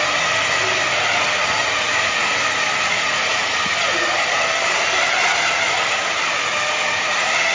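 Small electric motor and plastic gears of a motorised toy car, whining steadily as it drives.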